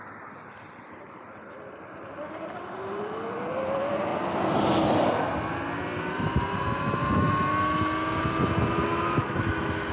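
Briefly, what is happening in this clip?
Sur-Ron X electric dirt bike's motor whining under way.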